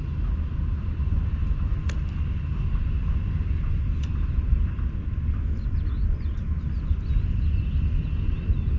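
Steady low rumbling outdoor background noise, with a few faint clicks.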